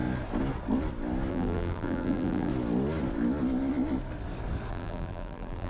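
Two-stroke dirt bike engine revving up and down quickly and repeatedly under the throttle, then settling to lower, quieter revs about four seconds in.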